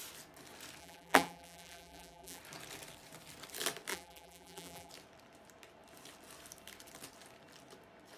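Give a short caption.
Plastic bubble wrap crinkling and tearing as it is cut open with a knife and pulled back by hand, with a few sharp clicks along the way.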